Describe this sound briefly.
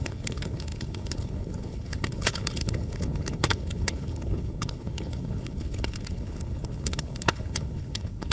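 Wood fire crackling in a fireplace, with many irregular sharp pops and snaps over a steady low rumble.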